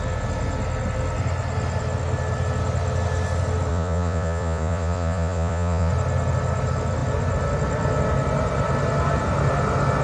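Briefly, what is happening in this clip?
SRT QSY-class diesel-electric locomotive moving slowly toward the listener at walking pace: a steady low engine hum with a constant whine, growing gradually louder as it comes closer.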